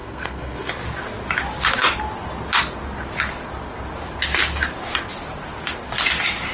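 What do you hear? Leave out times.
Sheet of paper being folded and creased by hand: scattered short crinkles and rustles, with a few sharper crackles.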